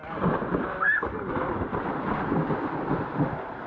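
A person jumping into a swimming pool: a splash about a quarter second in, then a steady, loud rush of churning water.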